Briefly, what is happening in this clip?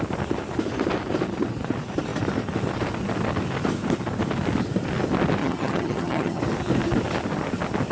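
Wind rushing over the microphone held out of a moving train's carriage window, over the steady rumble and irregular clicking of the coaches running on the rails.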